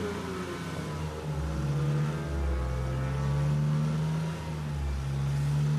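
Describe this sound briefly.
Toyota Corolla Sport race car's hydrogen-burning 1.6-litre turbocharged three-cylinder engine running in place, its exhaust note rising and falling as it is revved several times, with steadier idling between the revs.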